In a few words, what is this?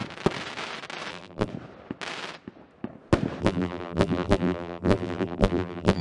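firework cake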